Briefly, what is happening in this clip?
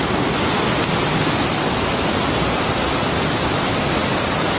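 Underground cave stream cascading over stepped rimstone ledges: a steady, loud rushing of falling water, the stream running a little high.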